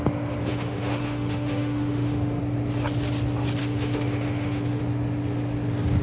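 A steady low hum with light, scattered rustles and ticks over it.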